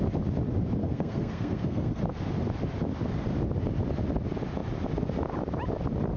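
Steady wind rushing and buffeting across the microphone on an open beach, with the wash of breaking surf underneath.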